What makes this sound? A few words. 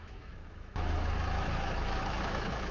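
bus engine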